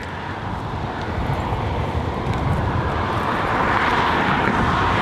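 A road vehicle approaching, its noise rising steadily in a loud rush.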